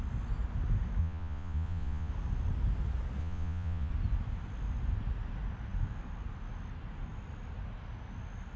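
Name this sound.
crow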